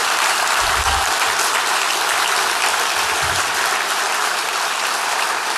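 Audience applauding steadily, slowly fading toward the end, with two brief low thumps about half a second in and about three seconds in.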